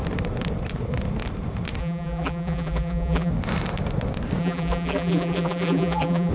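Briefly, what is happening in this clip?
Campfire of dry spruce branches burning and crackling, with frequent sharp pops scattered irregularly.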